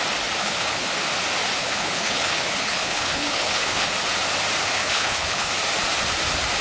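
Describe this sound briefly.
Waterfall cascading over rock ledges into a pool.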